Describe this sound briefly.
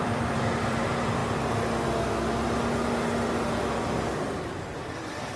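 Medium-duty truck's diesel engine running at idle, heard from inside the cab as a steady hum.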